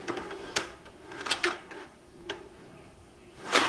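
Insulated electrical wires sliding and scraping against the metal conduit and panel box as they are pulled through by a string, in several short, irregular scrapes, the loudest near the end.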